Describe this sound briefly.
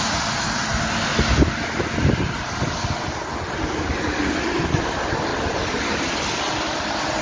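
Road traffic going past: a steady hiss of cars that swells and fades as vehicles pass.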